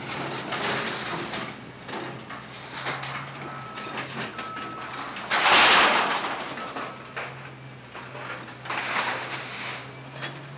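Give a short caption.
Caterpillar 318C excavator's diesel engine running with a steady hum while its bucket grabs and drops scrap metal, with repeated clanking and crashing of metal.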